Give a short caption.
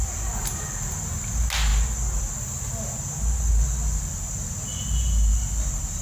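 Cricket trilling in one steady high tone, faint.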